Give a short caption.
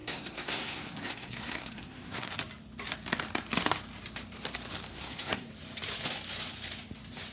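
Plastic wrap crinkling and rustling in irregular bursts as it is handled over a glass bowl of dough.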